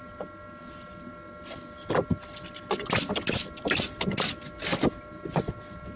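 Makita pin nailer firing pins through a beech strip into a ply base: about five sharp shots in quick succession starting about three seconds in, after a softer knock or two as the wood is positioned.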